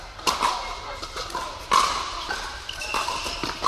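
Pickleball paddles striking the hollow plastic ball during a doubles rally: several sharp pops about a second or more apart, echoing in a large indoor hall, with the ball also bouncing on the court.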